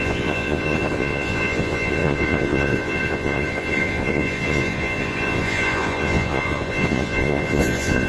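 Freight train of tank cars rolling through a grade crossing: a steady rumble and rattle of wheels and cars on the rails. Over it, the crossing's warning bell rings as a steady high tone.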